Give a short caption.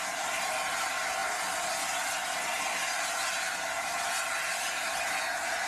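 Steady, loud hiss of steam escaping from the standing LNER A4 Pacific steam locomotive 60007 Sir Nigel Gresley.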